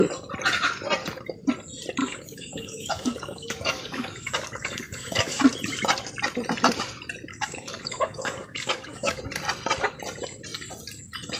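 Several young dogs eating together from pots and bowls: a dense, irregular run of wet lapping and slurping clicks.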